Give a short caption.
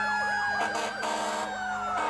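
Several fire engine sirens sounding at once, overlapping slow rising-and-falling wails with fast yelps.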